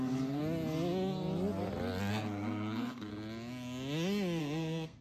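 Several youth dirt bike engines revving, their pitch climbing and falling again and again as the riders work the throttle through the turn. The sound drops away sharply near the end.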